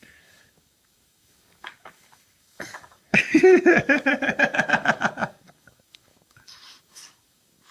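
A toddler's voice: a loud, high-pitched babbling cry of about two seconds, rapidly pulsing, starting a little over three seconds in.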